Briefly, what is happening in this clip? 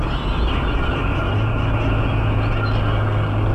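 Steady road noise of a car travelling at about 85 km/h, heard inside the cabin: tyre rumble on asphalt over a low, even engine hum.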